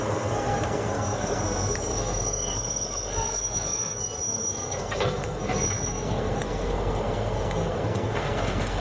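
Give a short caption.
KiwiRail DC-class diesel-electric locomotives and a freight train going by, with a steady low engine rumble.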